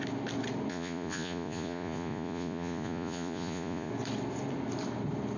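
Deck of oracle cards being shuffled by hand: a quick run of light card snaps and clicks in the first couple of seconds, then another single click about four seconds in, over a steady low room hum.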